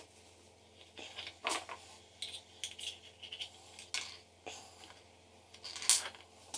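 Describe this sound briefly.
Hands handling a small metal alcohol burner, a plastic bottle and the burner's cotton wick.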